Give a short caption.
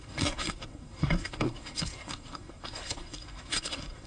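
Scattered light metallic clicks and taps as a steel axe head and calipers are handled.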